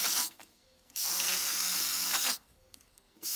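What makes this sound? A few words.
drill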